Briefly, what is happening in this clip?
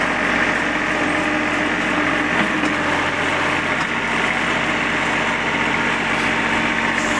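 Kubota B21's three-cylinder diesel engine running steadily.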